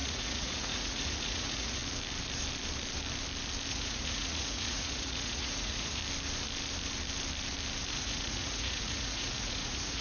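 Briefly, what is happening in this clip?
Steady tape hiss with a faint, even low hum.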